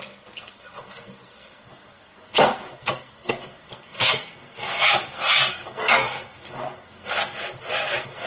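Drill press worktable being slid down its metal column: one sharp knock about two seconds in, then a run of uneven scraping strokes as the table's clamp collar rubs down the tube.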